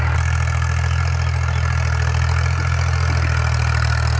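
Ghazi tractor's diesel engine running steadily at a distance while it pulls an eleven-tine cultivator through the field, a low, even hum.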